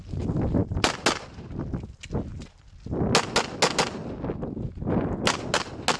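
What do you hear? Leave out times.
Rapid strings of handgun shots, in quick groups of two to six with short pauses between.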